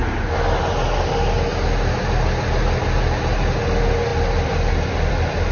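Diesel engine of a KiHa 100 railcar idling at the station: a steady low rumble with a faint hum above it.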